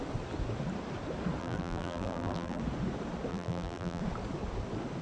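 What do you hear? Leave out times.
Creek water flowing steadily, with wind on the microphone.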